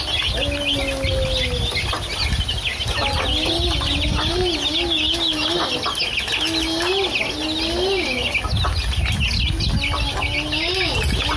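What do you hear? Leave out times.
A flock of young chicks peeping continuously in high, chirping calls while they feed, with lower, wavering calls now and then.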